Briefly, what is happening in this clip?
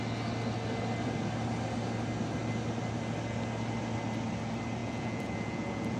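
Steady machine hum with a thin, high, constant whine, unchanging throughout.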